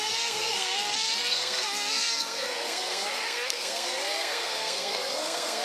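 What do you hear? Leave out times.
Several autocross race cars' engines revving and changing pitch as they race, many overlapping at once, with some tyre noise.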